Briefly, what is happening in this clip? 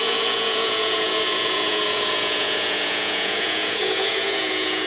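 Angle grinder with a Tyrolit diamond blade cutting through hard reinforced tile: a steady grinding whine under load.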